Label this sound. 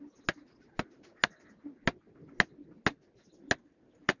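chisel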